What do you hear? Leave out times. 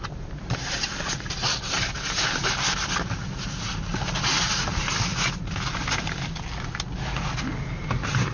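Paper pages of an owner's manual booklet being turned and rustled in several bursts, over a steady low hum.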